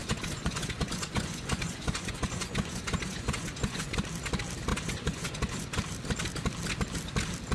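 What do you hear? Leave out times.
A STRONG Type A 2.5 hp single-cylinder stationary engine, made by Iwashita Iron Works around 1949, running steadily with an even, regular beat of firing strokes.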